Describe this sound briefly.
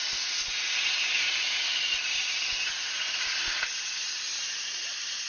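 CNC plasma cutter torch cutting a circle in steel plate: the arc strikes suddenly with a sharp pop and runs as a loud, steady hiss.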